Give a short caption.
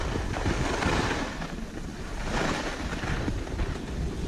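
Skis hissing and scraping over groomed snow during a downhill run, with wind rushing over the microphone.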